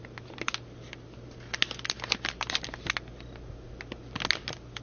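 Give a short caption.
Clear plastic bags around plastic model kit runners crinkling as they are handled.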